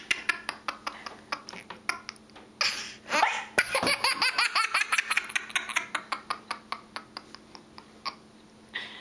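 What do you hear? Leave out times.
Toddler laughing hard in long runs of quick, repeated belly laughs. A couple of wavering, high-pitched cries come between the runs.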